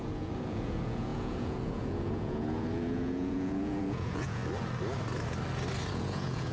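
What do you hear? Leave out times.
Dirt bike engines running and revving during a street ride.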